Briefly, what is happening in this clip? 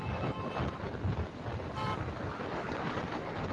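Wind and road noise on a phone microphone while riding a Hero Splendor motorcycle through traffic.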